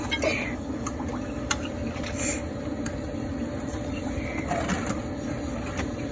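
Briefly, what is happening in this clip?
A steady low hum, with a few faint clicks and light taps now and then.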